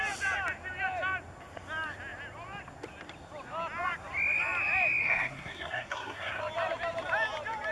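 Rugby players shouting and calling to each other on the pitch, with a single referee's whistle blast of about a second near the middle.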